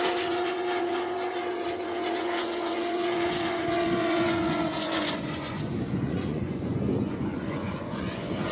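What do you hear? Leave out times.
Large-scale RC P-47's 250cc Moki five-cylinder radial engine turning a four-bladed propeller in flight. Its steady note drifts slowly in pitch as the plane circles.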